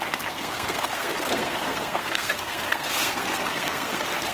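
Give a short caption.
A dense shoal of farmed tilapia churning and splashing at a pond's surface in a feeding frenzy: a steady splashing hiss, with a few sharper splashes standing out.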